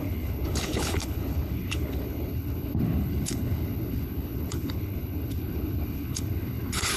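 A handheld lighter clicks again and again, each strike a sharp click, while it is held inside a firework fountain's tube to light the fuse. There is one duller knock about two and a half seconds in. Near the end a sudden hiss starts as the fuse catches. A steady low rumble runs underneath.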